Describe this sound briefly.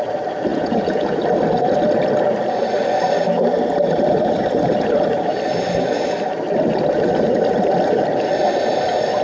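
Muffled underwater sound picked up through a camera housing.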